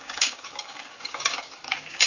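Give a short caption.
A metal tool scraping and clicking against the inside of a brass scale pan.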